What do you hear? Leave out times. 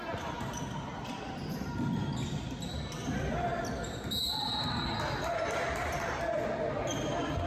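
Basketball bouncing on a hardwood gym floor during play.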